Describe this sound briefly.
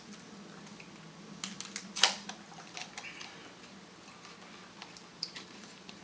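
Small clicks and taps from a plastic water bottle being drunk from and handled.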